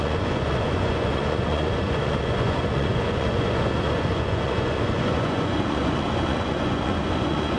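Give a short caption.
Helicopter rotor chop and turbine whine, its pitch slowly falling.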